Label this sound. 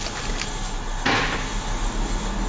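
knock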